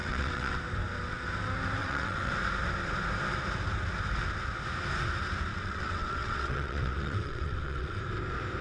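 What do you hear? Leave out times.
Motorcycles riding in a group on a highway, heard from a camera on one of the moving bikes: a steady rush of engine and wind noise on the microphone, with engine notes rising and falling now and then as the bikes speed up and slow down.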